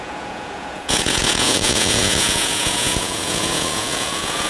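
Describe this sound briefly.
MIG welding arc struck on steel.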